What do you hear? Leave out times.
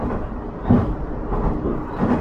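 Minamiaso Railway MT-4000 diesel railcar running at speed, its engine droning steadily under a fast, regular clickety-clack of wheels over rail joints.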